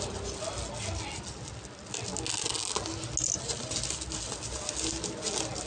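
Bubble-wrap packaging rustling and crinkling as it is handled and torn open by hand, with a louder burst of crackling about two seconds in and a sharp click about a second later.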